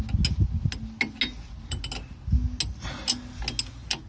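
Irregular metal clicks and clinks of a 3/4-inch combination wrench being fitted and turned on a cooler-line flare fitting of a marine transmission.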